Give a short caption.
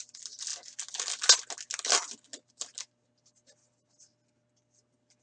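A hockey card pack's wrapper being torn open and crinkled by hand.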